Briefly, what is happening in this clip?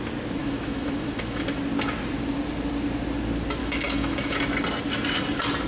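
Scattered light metal clicks and scrapes as a square nut on a bolted corner brace is slid along the track of an aluminum crossbar.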